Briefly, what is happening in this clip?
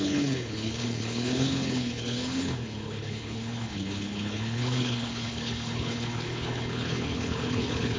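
Twin-turbocharged golf cart engine running hard as the cart circles.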